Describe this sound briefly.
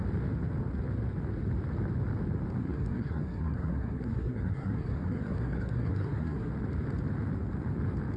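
Motorcycle ridden at highway speed in sixth gear, its engine running steadily under heavy wind rushing over the phone's microphone.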